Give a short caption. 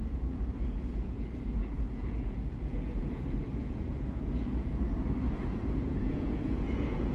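R68A subway train approaching through the tunnel and pulling into the station: a low rumble that slowly builds and is loudest as the cars come alongside the platform.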